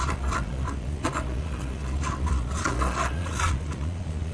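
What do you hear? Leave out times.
Handling sounds from a copper wire with string tied to it being fed and pulled through a hole in a car's frame: scattered light clicks, taps and rubbing of wire against metal. A steady low hum runs underneath.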